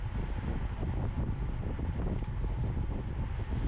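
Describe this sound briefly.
Heavy wind rumble on the microphone of an onboard camera on a bicycle racing at speed.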